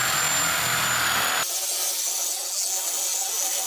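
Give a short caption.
Reciprocating saw running and cutting through the vehicle's body panel.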